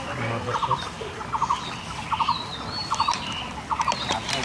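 A bird calling over and over, a quick cluster of three or four notes repeated a little more than once a second, with a few thinner, higher whistled notes from other birds and some sharp clicks near the end.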